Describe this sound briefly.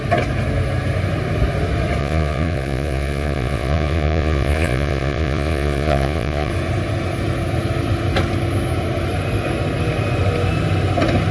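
Diesel crawler excavators running under load while digging, a steady engine drone with hydraulic whine that rises and falls in pitch. Scattered single knocks run through it.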